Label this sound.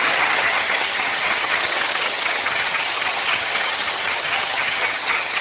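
audience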